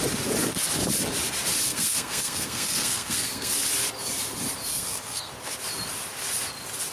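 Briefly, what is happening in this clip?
A rag rubbing oil along a black walnut tool handle.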